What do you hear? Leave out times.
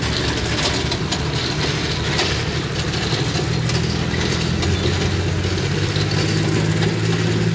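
Diesel pulling tractor's engine under full load hauling a weight sled.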